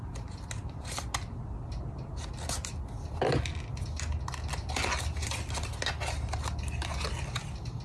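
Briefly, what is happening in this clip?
Scattered clicks, taps and scrapes of a small cardboard product box being handled and opened.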